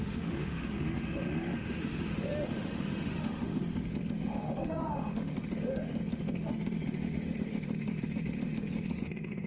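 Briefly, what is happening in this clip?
Moped engine running at road speed.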